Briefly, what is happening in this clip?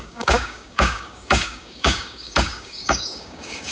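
A hand saw cutting into a fallen log.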